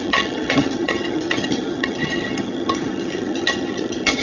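A utensil scraping and tapping against a ceramic mixing bowl, a string of irregular clinks and knocks as the cheese mixture is scraped out.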